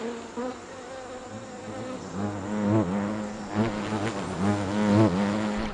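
Buzzing of a flying insect in several wavering passes, starting about two seconds in.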